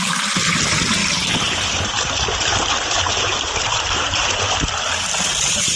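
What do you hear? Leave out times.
Irrigation water gushing up out of a buried pipe outlet and splashing into an earthen field channel.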